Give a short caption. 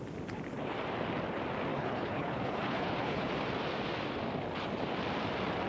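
Wind rushing over a helmet-mounted camera's microphone as a mountain bike rolls fast along a dirt trail.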